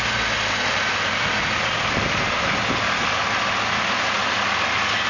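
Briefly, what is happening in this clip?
Case tractor engine running with a trailed Taarup forage harvester working the grass swath.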